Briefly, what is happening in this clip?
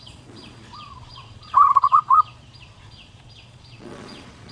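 Female zebra dove calling for a male.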